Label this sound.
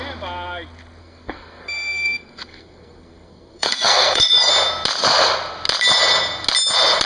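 gunshots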